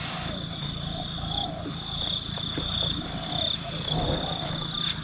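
Insects buzzing steadily in a faint, high, fast-pulsing trill.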